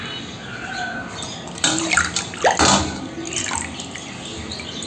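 Water dripping and splashing as a small glass bowl is dipped into and lifted out of a steel basin of water. A few sharp splashes and knocks come close together about two to three seconds in.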